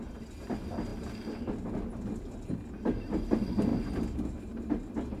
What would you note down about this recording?
Night-journey on the train 601Л from L'viv to Chop, platskartny (3rd class bunks), binaural recording.